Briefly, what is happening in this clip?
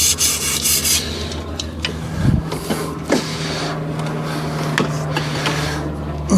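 Hayter 48 rotary mower's petrol engine running steadily at a low hum.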